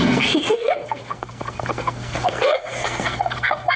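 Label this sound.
laughter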